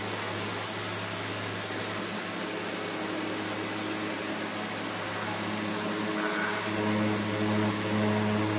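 Kärcher pressure washer running, its motor and pump humming steadily under the hiss of the high-pressure water jet spraying the plastic sun lounger. About six and a half seconds in, the pitched hum grows stronger and a little louder.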